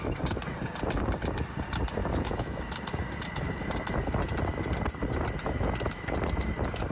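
Young buffalo bull's hooves clopping rapidly and unevenly on a hard road as it runs, over a steady low rumble.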